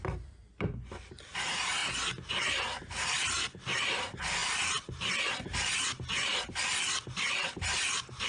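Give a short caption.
Restored Soviet metal bench plane (Voskov) planing a beech block: a quick run of repeated strokes, each a rasping hiss as the blade takes a shaving.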